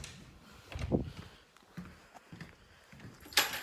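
Handling and movement noises. A dull thump comes about a second in, then a few light knocks, and a short rustling swish near the end.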